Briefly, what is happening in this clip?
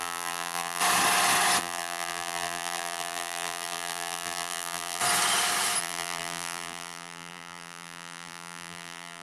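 MTZ 1221 tractor's diesel engine running steadily as it pulls a Monosem NG3+ corn planter through the field, with a steady high whine over the engine noise.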